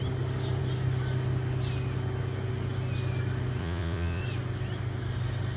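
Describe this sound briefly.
Peafowl chicks peeping softly now and then over a steady low mechanical hum.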